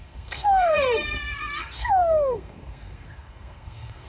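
A young girl's voice calling out "Čū!" twice, each a high playful cry that falls in pitch, with a brief steadier high note between the two calls.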